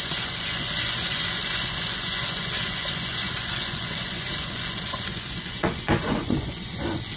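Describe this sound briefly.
Shredded cabbage sizzling in a frying pan, the hiss jumping up as the lid comes off, while a spatula stirs it. A few sharp knocks of utensils against the pan.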